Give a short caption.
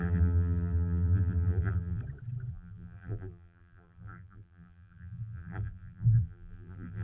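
Boat engine running steadily.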